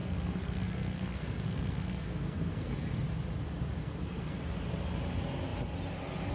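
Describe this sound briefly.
Steady low rumble of riding a motorcycle along a road in traffic: the engine and wind buffeting the microphone, with other motorbikes and cars close by.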